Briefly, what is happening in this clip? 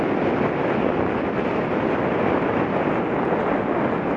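Steady rush of wind across the microphone of a mountain bike rider's camera while riding, with a few faint clicks.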